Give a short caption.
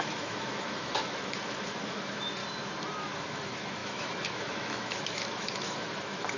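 Busy street ambience: steady traffic noise with faint voices, broken by a few sharp clicks.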